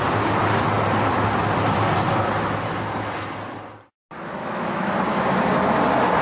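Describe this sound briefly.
Jet airliner engines running: a steady, loud rumble with a low hum underneath.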